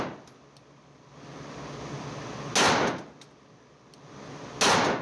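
Three 9mm pistol shots from an Arex Delta Gen 2, fired slowly about two to three seconds apart, each echoing briefly off the concrete walls of an indoor range.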